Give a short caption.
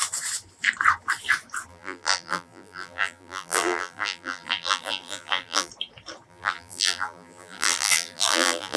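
Close-miked chewing and crunching of mouthfuls of spicy shrimp salad with rice and raw vegetables, eaten by hand. An irregular run of sharp crunches.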